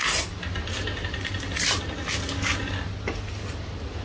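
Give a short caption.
Silkie hen foraging in dry garden soil among plants: a few faint, brief scratches and rustles over near silence.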